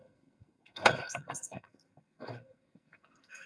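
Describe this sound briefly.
Kittens playing on a rug with toys: several separate thumps and scuffles.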